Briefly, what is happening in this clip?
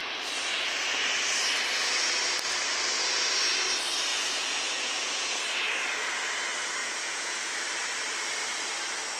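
Jet airliner's engines running with a steady, continuous jet noise as a Boeing 737 moves along the runway.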